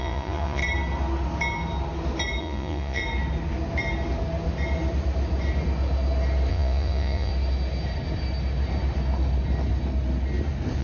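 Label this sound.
train horn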